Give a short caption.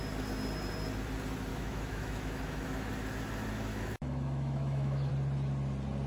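Straw bedding blower running behind a tractor, its fan blasting chopped straw with a loud, even rushing noise over the engine hum.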